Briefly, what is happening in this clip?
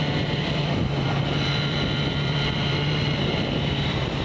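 Sport motorcycle engine heard from the rider's seat, revs rising as it pulls away.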